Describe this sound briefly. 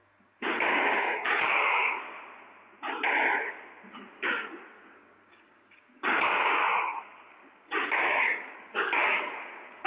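Squash ball being struck in a rally: sharp pings of racket hits and the ball striking the walls, each ringing and echoing off the bare walls of the court.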